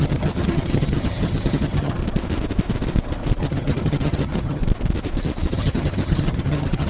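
Strong wind buffeting the camera microphone on a boat in rough, choppy water: a fast, irregular low rumble and crackle throughout. Twice, about a second in and again near six seconds, comes a brief high hiss lasting about a second.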